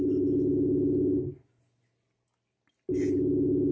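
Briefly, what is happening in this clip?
Telephone ringback tone heard over speakerphone while a call waits to be answered.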